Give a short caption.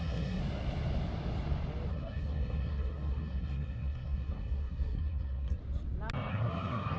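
Airliners flying low on approach to land, engines running, in two passes.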